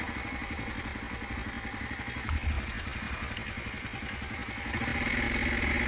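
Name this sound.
ATV engine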